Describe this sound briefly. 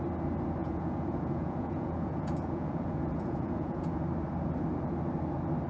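Steady drone inside the cabin of a Boeing 737-800 in flight: its CFM56 engines and the rush of air over the fuselage, unchanging throughout.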